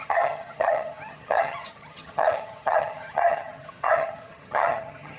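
American Bully puppy, about twelve days old, crying in a string of short, high yelps, roughly two a second.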